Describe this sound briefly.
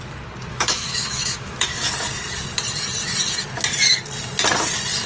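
Metal spoon stirring sauce in a stainless steel pot, clinking sharply against the pot several times.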